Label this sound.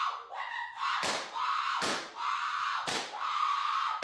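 sound effect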